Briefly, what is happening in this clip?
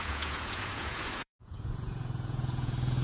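Steady rain falling, with water running off a roof edge.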